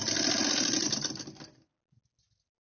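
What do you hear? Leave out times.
Tailor's sewing machine stitching an ordinary straight seam through thick cloth in two short runs.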